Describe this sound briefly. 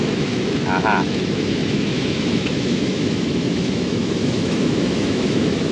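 Steady low rumble of ocean surf breaking on the shore, mixed with wind on the microphone.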